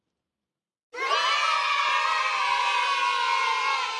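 A group of children cheering one long "yay", many voices together, starting suddenly about a second in after silence and falling slightly in pitch.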